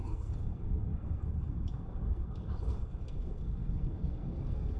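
Road and engine noise heard inside a vehicle's cabin at highway speed: a loud, steady low rumble.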